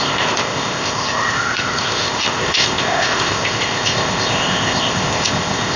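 Kitchen knife cutting cauliflower florets from the head by hand, with a few sharp crisp snaps of the stems, the loudest about three seconds in.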